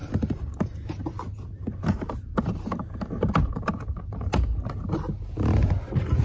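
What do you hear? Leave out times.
Hard plastic clicks and knocks with rustling, as a footwell courtesy-light housing with an LED bulb is handled and pressed into the car's interior trim. Several sharp clicks stand out.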